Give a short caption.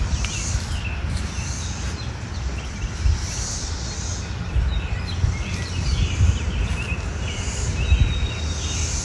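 Outdoor ambience: faint bird chirps and short high hissing calls over a low rumble of wind and handling on a phone microphone, with a few dull thumps from the camera being moved.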